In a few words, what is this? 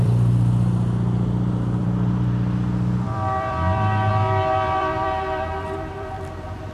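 train horn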